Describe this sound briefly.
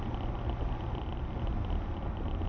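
1997 Ford Thunderbird LX's 4.6 V8 running steadily at idle, heard at the tailpipe.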